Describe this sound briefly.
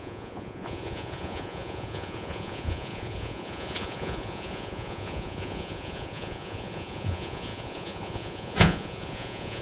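Chicken in red pasta sauce simmering in a stainless skillet with a steady bubbling hiss while a silicone spatula stirs it, with a sharp knock of the spatula on the pan.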